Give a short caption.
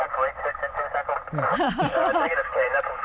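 A voice heard through a narrow, telephone- or radio-like filter, thin with no low end, talking throughout.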